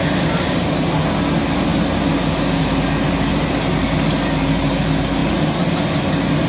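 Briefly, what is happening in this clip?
Diesel engine of a JCB 3DX backhoe loader running steadily under load while the backhoe digs and loads soil.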